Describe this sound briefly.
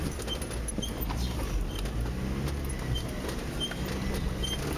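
Vauxhall Frontera Sport's engine running steadily, heard from inside the cab while driving over a rough woodland track, with frequent short knocks and rattles from the body and suspension.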